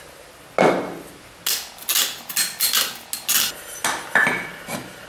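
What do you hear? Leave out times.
Knocks and light clinks of a steel axe head and a wooden handle blank being handled and set against each other on a workbench.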